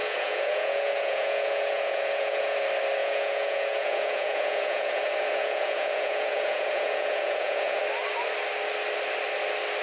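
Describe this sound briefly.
Diesel-electric freight locomotives pulling slowly away, a steady mechanical whine with several tones that shift and glide in pitch now and then, muffled as heard from inside a vehicle.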